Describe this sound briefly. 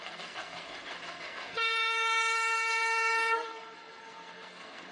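WDG-3A diesel locomotive hauling a passenger train slowly towards the listener, its engine and wheel clatter growing gradually louder.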